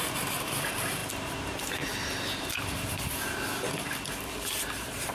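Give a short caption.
Razor-blade edge of a homemade wooden circle cutter scraping through paper as it is turned around its nail pivot, a steady scratchy hiss that swells and fades. Later come a few sharp clicks and paper handling as the tool is set down and the cut disc is freed.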